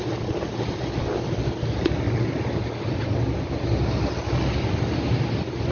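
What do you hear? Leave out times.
Steady low drone of a boat's engine, with wind blowing on the microphone and the rush of water.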